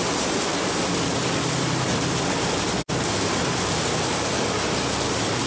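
Steady, even background hiss with a faint low hum, broken by a brief dropout about two and a half seconds in.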